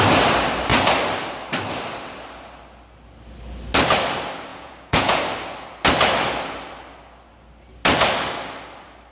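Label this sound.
pistol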